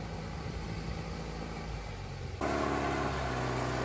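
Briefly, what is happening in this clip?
John Deere forestry skidder's diesel engine running under load, its note rising and falling as the machine moves and pushes logs.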